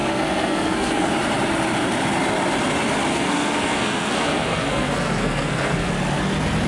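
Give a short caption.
Diesel engines of heavily loaded Mitsubishi Canter light trucks pulling past one after another, running continuously with the engine pitch climbing and falling several times as they accelerate.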